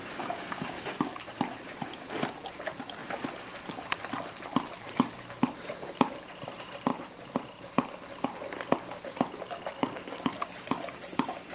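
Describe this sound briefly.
A dog licking ice cream out of a small cup held in a hand.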